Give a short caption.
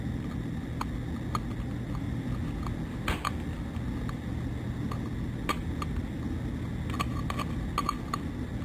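Scattered metallic clinks, clicks and knocks at irregular intervals from handling an e-bike motor controller's aluminium housing, its wires and hand tools, over a faint steady hum.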